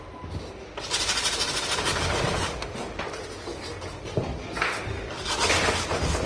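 Paintbrush scrubbing and mixing oil paint on a palette: a long stretch of rough scratching about a second in, then a few shorter strokes near the end.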